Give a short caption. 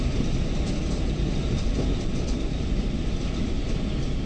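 Indian Railways train running along the track, a steady loud rumble and rattle with scattered sharp clicks from the wheels on the rails.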